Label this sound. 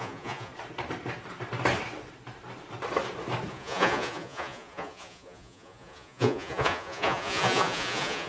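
paper wrapping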